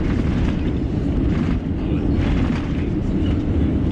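Steady low rumble and rush of an Airbus A350-900 rolling out on a wet runway just after touchdown, heard from inside the cabin as it slows down.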